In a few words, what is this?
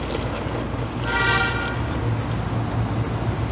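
cereal box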